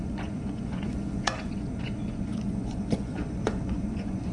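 Close-miked chewing of fried food, with a few sharp wet mouth clicks, the clearest about one and a half seconds in and twice more a little after three seconds, over a low steady hum.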